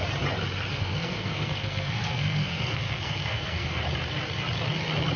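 Corded electric dog clippers running steadily, shearing through a Shih Tzu's matted coat. A louder low thud comes near the end.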